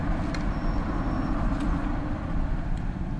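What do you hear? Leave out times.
Motorcycle engine idling steadily, with a few light clicks.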